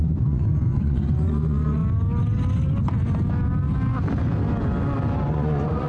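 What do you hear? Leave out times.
Renault Clio Super1600 rally car's 1.6-litre four-cylinder engine being driven hard, revving up and down repeatedly: the pitch climbs under acceleration and drops sharply at gear changes and lifts.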